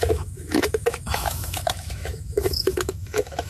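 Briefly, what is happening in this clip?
Dry bamboo leaves and plastic litter crunching and crackling, a scatter of sharp irregular crackles, as someone moves about on them.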